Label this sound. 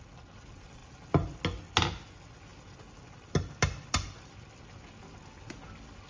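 frying pan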